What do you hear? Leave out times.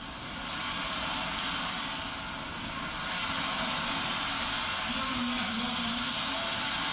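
Surf washing on a sandy beach.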